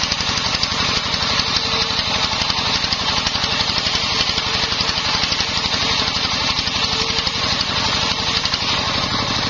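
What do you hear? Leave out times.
Engine-driven, home-built circular saw bench running steadily as its blade rips sengon timber into boards.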